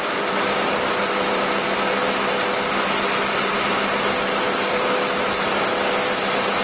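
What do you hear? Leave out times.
Steady mechanical whirring and engine hum from a tilt-tray lorry hauling a forklift up its sloped bed, under a hiss of rain. The hum's pitch steps up and down now and then.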